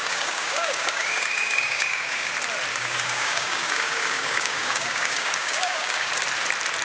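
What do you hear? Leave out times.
A banquet audience applauding steadily, with scattered voices and cheers through the clapping.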